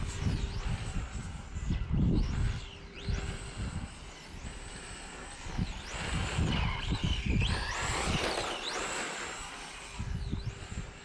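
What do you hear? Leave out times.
Brushless electric motor of a Team Associated Hoonitruck RC car whining repeatedly, rising and falling in pitch as the throttle is opened and released during fast runs. Loud stretches of low rushing noise come and go underneath.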